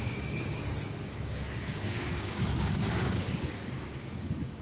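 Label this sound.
excavator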